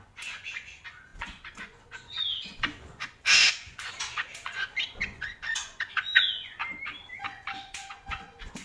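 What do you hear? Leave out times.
Caged cucak kombo, a spiderhunter, calling in short chirps and squawks scattered among many sharp ticks.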